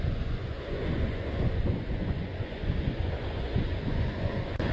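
Wind buffeting the microphone over the steady wash of small waves breaking on a sandy beach, with a short click near the end.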